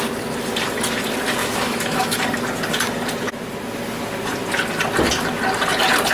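Thick concentrated orange antifreeze pouring from a plastic jug into a plastic bucket: a steady stream of liquid with scattered small splashes.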